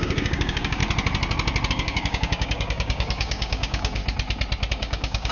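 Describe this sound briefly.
Tractor diesel engine running under load while pulling a disc harrow, a fast steady beat of exhaust pulses that barely changes in level.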